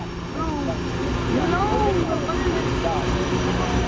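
Twin-turbocharged diesel engine of a limited pro stock pulling tractor running at the starting line as it is brought up to speed, with a steady high turbo whistle over the drone, growing louder about a second in. Crowd voices can be heard over it.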